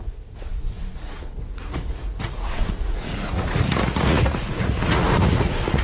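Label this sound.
rustling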